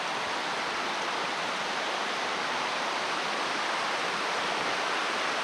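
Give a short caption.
Steady rush of a river flowing over stones, an even hiss of running water.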